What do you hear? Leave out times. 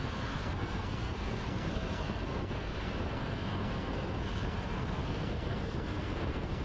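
Honda Click 125i scooter's single-cylinder engine running as the scooter gathers speed, with wind rushing over the microphone.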